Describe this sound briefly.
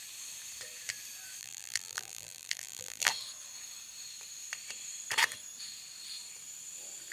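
Nitrogen hissing steadily from an open copper tube on a chest freezer's compressor, a faint hiss with thin high whistling tones, while a hand deburring tool scrapes and clicks as it is turned in the tube end. The nitrogen purge keeps the shavings from getting into the system.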